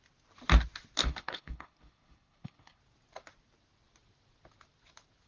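A kitten's claws and body scrabbling and knocking against a plastic laundry basket as it wrestles a hanging toy: a quick run of sharp clicks and scrapes about half a second in, then a few scattered single clicks.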